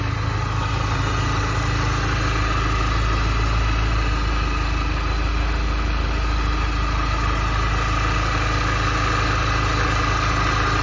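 2004 Mini Cooper S MC40's supercharged 1.6-litre four-cylinder engine idling steadily after a start. A thin high whine rides over the idle and grows stronger in the second half.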